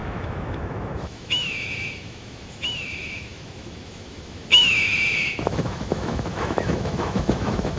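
A bird of prey calling three times, high whistled screams that rise and then fall, the last the loudest. From about five and a half seconds in, a caribou herd on the move, hooves clattering irregularly over the ground.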